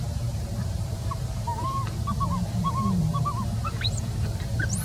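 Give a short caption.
Runs of short, repeated hoot-like animal calls that come and go.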